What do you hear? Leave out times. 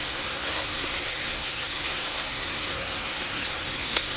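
Small stream spilling over a low concrete weir, a steady splashing trickle of falling water into a shallow pool.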